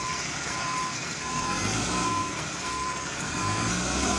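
Utility bucket truck's reverse alarm beeping at an even pace while the truck's engine revs up from about one and a half seconds in, growing louder. The truck is trying to back out but is hung up with its bumper on the ground and not moving.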